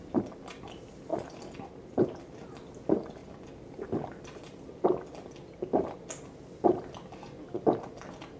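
A person gulping whiskey straight from the bottle, about ten swallows in an even rhythm of roughly one a second.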